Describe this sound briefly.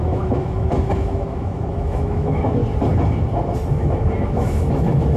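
Kintetsu 6020 series electric train running, heard from inside the passenger car.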